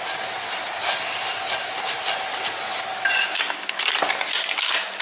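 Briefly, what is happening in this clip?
Electric hand mixer running at a steady high whine, its beaters creaming butter and sugar in a metal bowl.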